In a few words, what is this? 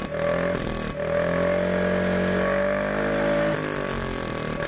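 scooter exhaust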